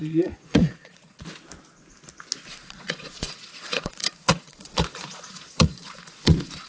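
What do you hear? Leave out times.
A heavy knife blade chopping into the wood of a tree trunk.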